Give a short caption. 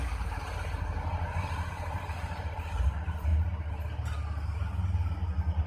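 Heavy earthmoving machinery at work.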